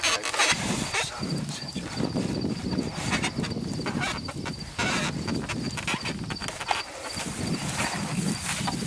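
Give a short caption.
Irregular rustling and crackling of hands working electrical tape around a pump's drop wire, nylon safety rope and black poly pipe.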